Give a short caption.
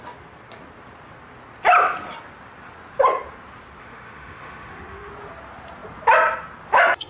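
A dog barking in single short barks at irregular intervals.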